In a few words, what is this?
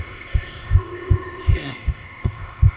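thumping beat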